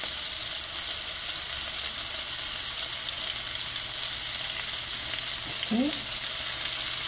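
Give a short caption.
Flour-dusted meatballs frying in oil in a stainless steel pan, a steady sizzling hiss that grows slightly louder.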